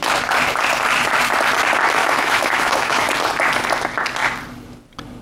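Audience applauding, a dense patter of many hands clapping that begins just after the start and dies away about four and a half seconds in.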